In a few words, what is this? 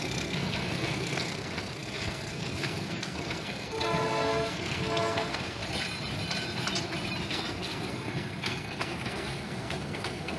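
train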